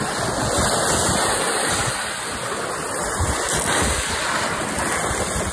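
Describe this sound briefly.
Small waves washing up onto a sandy beach, the wash swelling louder a few times as waves come in, with wind gusting on the microphone.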